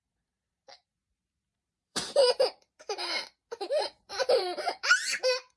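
A young child laughing hard: a run of high-pitched giggling laughs in four or five short bursts that starts about one and a half seconds in and stops just before the end.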